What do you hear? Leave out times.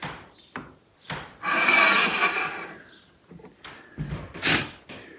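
Workbench handling sounds: two longer scraping slides.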